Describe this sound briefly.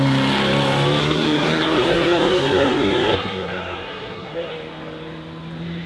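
Mercedes-AMG GT Track Series race car's twin-turbo 4.0-litre V8 accelerating hard past.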